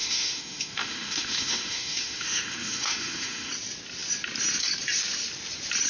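Automatic transmission fluid pouring briefly from a plastic jug into a Studebaker torque converter. Then comes a string of sharp clinks and knocks as the converter's steel shell and ring gear are handled and tipped on the bench, with one louder knock near the middle.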